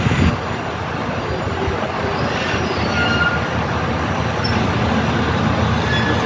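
Steady low rumbling of the SS Badger car ferry manoeuvring into its slip, with a few faint, brief high squeaks.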